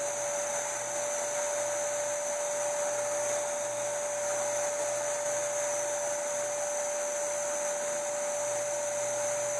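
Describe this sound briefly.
650 W electric paint sprayer's blower unit running steadily with a whine and a strong airy hiss as it sprays a test load of water through the gun.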